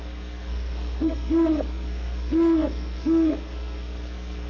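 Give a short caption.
Great horned owl hooting.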